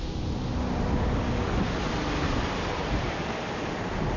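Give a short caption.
A motorboat under way on a lake: wind buffeting the microphone and water rushing and churning in the wake, with the outboard motor running underneath.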